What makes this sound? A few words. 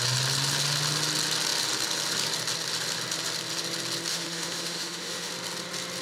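blender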